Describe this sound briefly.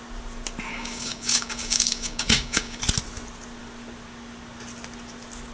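Trading cards being handled: faint rustling and light clicks.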